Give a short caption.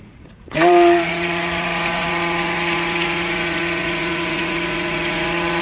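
Stick (immersion) blender running in cold process soap batter, blending it toward trace.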